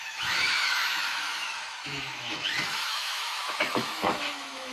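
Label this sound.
power tool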